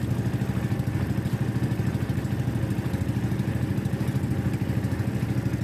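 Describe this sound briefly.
Small engine of a motorized outrigger fishing boat running steadily under way, a constant even drone with no change in speed.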